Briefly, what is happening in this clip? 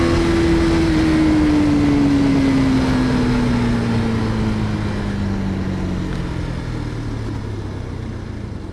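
Motorcycle engine running loudly.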